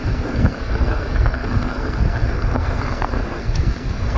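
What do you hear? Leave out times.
Wind buffeting the microphone over the rolling tyres and rattle of a mountain bike ridden fast down a dirt singletrack, with many small knocks and clicks from the trail surface.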